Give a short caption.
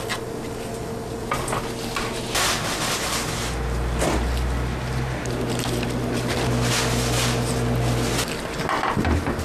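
Kitchen prep clatter: utensils and gloved hands clicking and knocking against stainless steel pans and trays.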